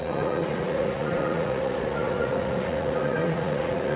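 Dynamic-series oil country lathe spindle and geared headstock spinning up after being switched on, then running steadily. It is a noisy machine hum carrying one steady tone, and it grows louder over the first second.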